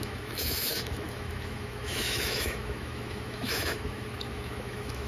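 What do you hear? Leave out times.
A person eating spicy jjolbokki noodles with chopsticks.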